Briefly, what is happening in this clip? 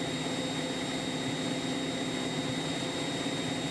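Cabin sound of a single-engine light aircraft's piston engine and propeller running steadily on a landing approach.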